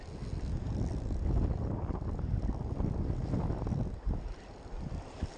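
Wind buffeting the microphone in a heavy, fluttering low rumble, over surf washing and breaking around the wading angler.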